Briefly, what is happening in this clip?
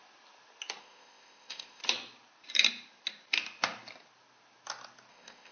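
Large plastic toy building bricks and gear pieces being handled and pressed together: irregular sharp clicks and taps, a few at a time.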